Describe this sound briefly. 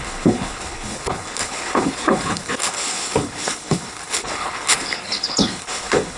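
Wooden planks being nailed up by hand: scattered wooden knocks and taps.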